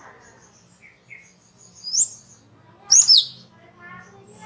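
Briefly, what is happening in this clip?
Asian glossy starling (cucak keling) calling.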